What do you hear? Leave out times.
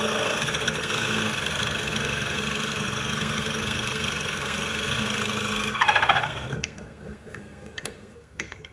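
Turncrafter Tailspinner mini lathe running while a Forstner bit held in the locked tailstock bores a recess for the chuck into the spinning wooden bowl.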